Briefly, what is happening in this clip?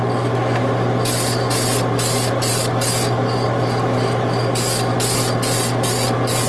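Aerosol can of adhesion promoter spraying in long hissing passes over a steady spray-booth fan hum.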